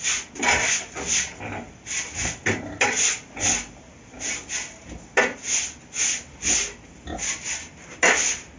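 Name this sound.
broom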